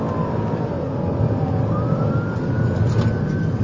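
Police patrol car's siren wailing, its pitch falling slowly through the first two seconds and rising again after, heard inside the cabin over the steady drone of the engine and tyres during a pursuit.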